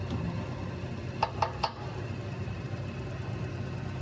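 Hydraulic press's power unit running with a steady hum, and three sharp metal clinks in quick succession about one and a half seconds in as the steel parts are handled on the press bed.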